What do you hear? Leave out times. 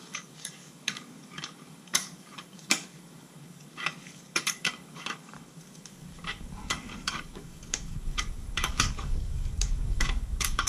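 Metal hand tools clicking and clinking against the engine case and gear as a gear puller is worked onto the gear and held with an adjustable wrench.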